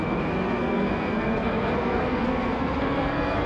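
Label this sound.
metro train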